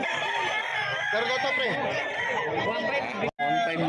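Several gamecock roosters crowing over one another, continuously, with crowd voices beneath. The sound drops out for a split second about three and a half seconds in.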